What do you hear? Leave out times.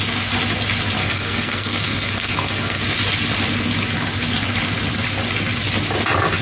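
Meat and vegetables sizzling steadily on a tabletop Korean barbecue grill pan around a hotpot of broth, with a low steady hum underneath.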